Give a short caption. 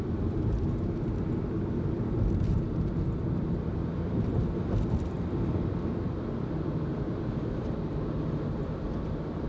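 Car road noise heard from inside the cabin while driving: a steady low rumble of tyres and engine.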